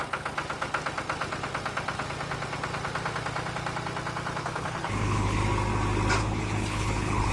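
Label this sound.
engine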